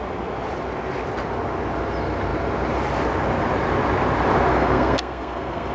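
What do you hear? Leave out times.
Fishing boat's engine running steadily under a rush of water and wind noise.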